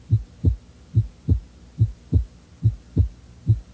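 Human heartbeat: steady lub-dub double thumps, low and muffled, about five beats at a little over one per second.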